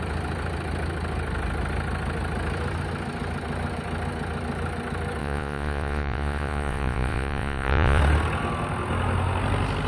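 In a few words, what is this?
tractor engine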